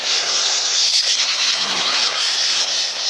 Baltic Sea, Nordstrand Dranske, Rügen - Bank swallows full on
A swallows breeding colony in the sandy cliffs at the wild northern beach
Olympus LS11, AB_50 stereo setup with a pair of pluginpowered PUI-5024 diy mics
30 May 2021, 19:20